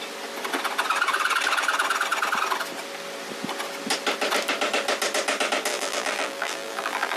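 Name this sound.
hand saw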